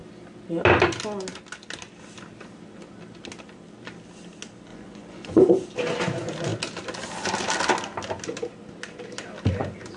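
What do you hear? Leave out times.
Kitchen handling noises while measuring pancake mix and milk into a glass mixing bowl: scattered clicks and knocks of containers and utensils handled on the counter.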